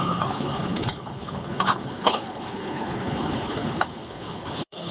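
Scattered sharp clicks and light clatter as the plastic air filter cover is worked loose and lifted off a Suzuki Access 125's clutch cover, over a steady low hum. The sound cuts out for an instant near the end.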